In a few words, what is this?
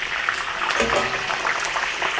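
frying oil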